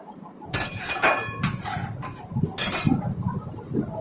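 Metal slotted spatula scraping and clinking against a metal kadhai a few times while stirring a thin gravy.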